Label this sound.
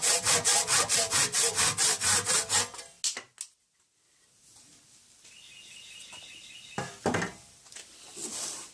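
hand saw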